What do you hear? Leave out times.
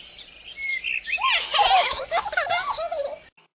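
Chirping, whistling birdsong in short bursts with gaps, the calls quickly gliding and warbling in pitch.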